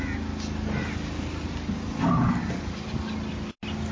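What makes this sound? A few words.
cow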